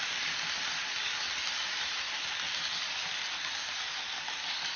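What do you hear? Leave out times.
Model freight train's cars rolling past on the track.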